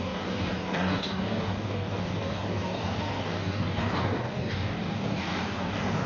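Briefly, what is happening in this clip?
Heavy demolition machinery, a tracked excavator and a wheel loader, with diesel engines running steadily under scattered clanks and crunches of debris being worked, and a few brief squeals.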